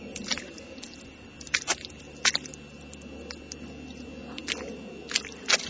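Wellington boots squelching and splashing step by step through shallow water over soft estuary mud, with several sharp wet squelches at irregular intervals over a low steady rumble.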